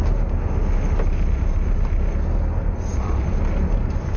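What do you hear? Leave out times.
Toyota AE86 running, a steady deep rumble.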